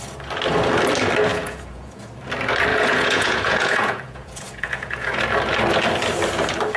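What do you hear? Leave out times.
Homemade caster base under a table saw being worked.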